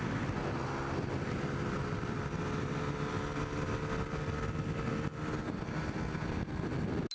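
Motorcycle running at road speed, heard under a steady rush of wind over the camera microphone. Near the end the sound cuts off abruptly with a brief high-pitched tone.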